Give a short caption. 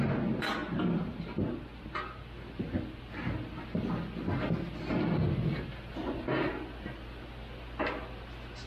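Thin galvanized sheet steel being handled and pressed into shape on a wooden workbench.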